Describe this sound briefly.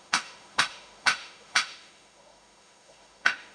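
Hammer driving nails into round wooden poles.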